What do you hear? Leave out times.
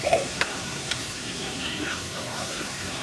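Indistinct voices and chatter from players and spectators around a baseball field, over a steady hiss of outdoor noise.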